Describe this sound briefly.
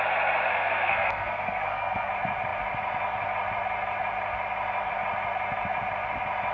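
Steady diesel engine running sound from the sound decoder of a Märklin H0 SVT 04 railcar model, coming tinny through its small onboard loudspeaker. The tone shifts abruptly a few times.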